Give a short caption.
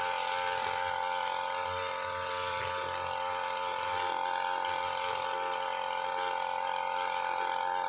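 Backpack UM328 two-stroke brushcutter running steadily at high revs, its 2.4 mm nylon trimmer line cutting grass down to the ground.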